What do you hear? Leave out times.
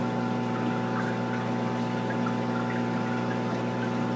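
Steady electrical hum of a saltwater aquarium's pumps, with faint running water.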